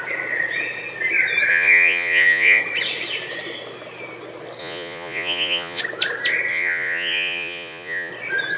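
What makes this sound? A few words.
songbird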